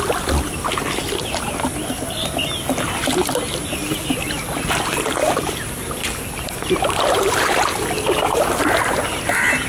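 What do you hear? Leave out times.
Water dripping and splashing as a fine gill net is lifted and handled in shallow muddy water, with many small sharp splashes.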